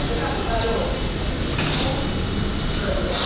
In the bus station hall, Traffic Sound